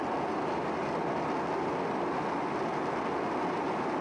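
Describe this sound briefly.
Jet airliner cabin noise at cruise: a loud, steady rush of engine and airflow noise heard from a window seat by the wing, with a faint steady hum running through it.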